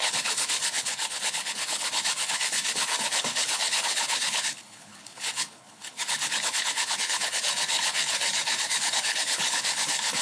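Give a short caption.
Daikon radish being grated by hand on a plastic grater: a fast, continuous rasping of strokes, stopping briefly a few times before carrying on.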